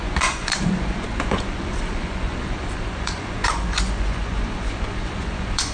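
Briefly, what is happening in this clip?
Hand-held hole punch clicking as it punches holes through a strip of cardboard, a sharp click again and again at uneven intervals.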